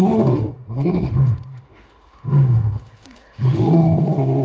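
Lion roaring: a run of deep calls, each rising and then falling in pitch and lasting under a second to about a second, four in a row with short pauses between them.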